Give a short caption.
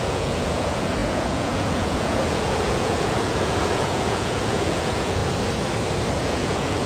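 Whitewater cascade of Nymph Falls rushing over rock ledges: a steady, unbroken roar of falling water.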